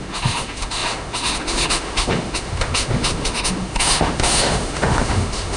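Marker pen writing on a flip-chart pad: a run of faint, scratchy strokes.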